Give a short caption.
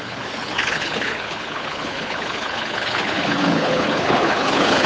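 Four-wheel-drive ute's engine running at low revs as it crawls down a sandy track and drives past close by, tyres working through the sand.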